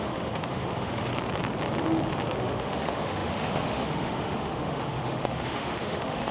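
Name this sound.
rain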